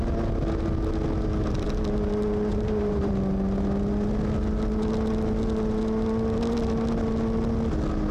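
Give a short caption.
Suzuki GSX-R1000 K7's inline-four engine pulling hard on a track, with heavy wind rush on the onboard microphone.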